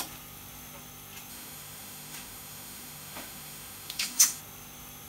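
Near quiet: a faint steady hum with a few scattered light clicks, the loudest a quick pair of ticks about four seconds in.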